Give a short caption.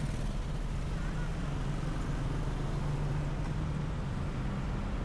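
A car driving through city traffic: a steady low rumble of engine and tyre noise on the road.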